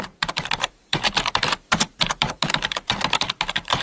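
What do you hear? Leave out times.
Keyboard typing.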